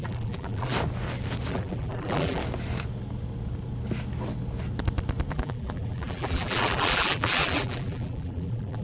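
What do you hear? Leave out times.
Handling noise from a tablet being held and typed on: scattered taps and light clicks.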